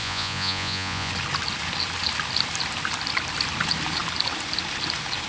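Fountain water splashing and dripping into a pond: a steady wash with many small droplet plinks.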